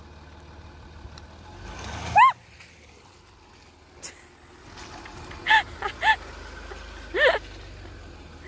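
Land Rover Discovery engine running low as it creeps through a muddy puddle, with splashing. Several short, high-pitched voice calls rise and fall over it.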